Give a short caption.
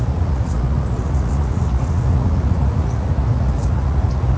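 Outdoor wetland ambience: a steady low rumble underneath, with high, thin chirps and ticks scattered throughout.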